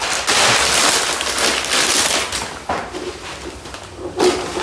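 Plastic packaging rustling and crinkling as a vacuum dust bag is handled and unpacked, starting sharply about half a second in and going on for about two seconds. A short knock near the end.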